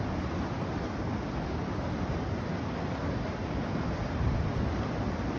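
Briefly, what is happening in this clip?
Waterfall pouring over a rock ledge into a gorge, a steady, even rush of falling water.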